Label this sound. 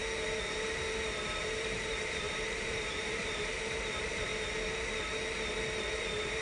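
coffee grinder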